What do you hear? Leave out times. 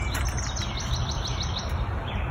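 Birds chirping in short, repeated calls over a steady low background noise.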